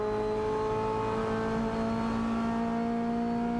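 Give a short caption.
Renault Clio Cup X85 race car's four-cylinder engine pulling hard under full throttle, heard from inside the stripped cabin.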